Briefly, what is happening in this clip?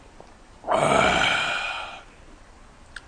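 A man slurping hot seafood jjamppong broth from a ladle.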